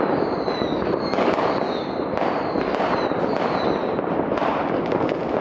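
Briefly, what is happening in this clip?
Many fireworks and rockets going off at once across a city: a continuous din of overlapping bangs and crackles.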